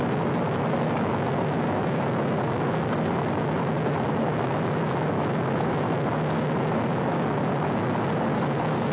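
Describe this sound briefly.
Steady jet engine and airflow noise inside the cabin of a Boeing 777 in cruise flight, with a low hum under the rushing sound.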